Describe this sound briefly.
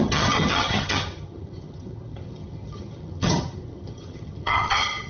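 Kitchen handling clatter.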